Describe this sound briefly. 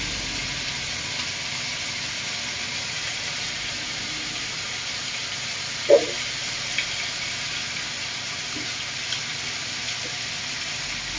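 Fatty pork pieces sizzling in hot oil in a wok as they are browned, a steady hiss with a few brief sharper sounds.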